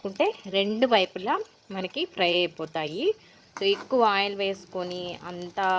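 Battered egg pakoda frying in hot oil in a kadai, a steady sizzle under a voice talking, which is the loudest sound.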